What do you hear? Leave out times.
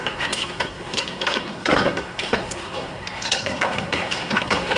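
Instrument cluster housing being slid back into a car dashboard: irregular clicks, knocks and rattles of the housing and its wiring being handled.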